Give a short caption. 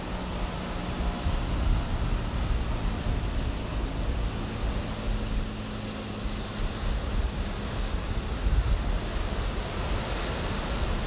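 Ocean surf breaking and washing up the beach, with wind buffeting the microphone.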